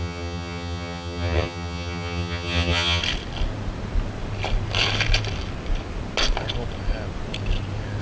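Rustling and scraping of fishing tackle being handled: a soft plastic lure, a tackle bag and a plastic tackle box, in a few short bursts, with one sharp click about six seconds in.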